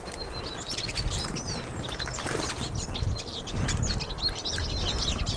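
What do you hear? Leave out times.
Small songbirds chirping and twittering faintly.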